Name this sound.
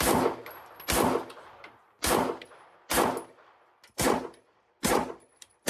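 gunshot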